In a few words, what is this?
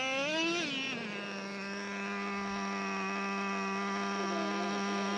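nitro RC engine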